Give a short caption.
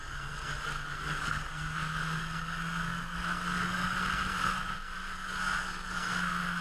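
Mazda MX-5's four-cylinder engine pulling steadily on the open road.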